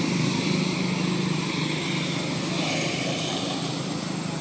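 Steady low motor hum, like a running engine, over a faint even hiss.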